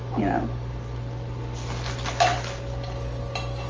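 A brief rustle and a single clink of kitchenware being handled on a countertop about two and a half seconds in, over a steady low hum.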